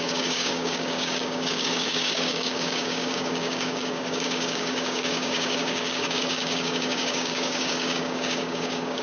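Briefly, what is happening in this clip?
Dry instant oatmeal being sprinkled and spread by hand over a layer of cake mix: intermittent soft rustling and scratching, over a steady low hum.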